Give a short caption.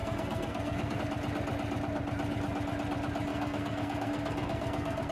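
Lanz Bulldog tractor's single-cylinder hot-bulb two-stroke engine running with an even, rapid beat as the tractor drives slowly past.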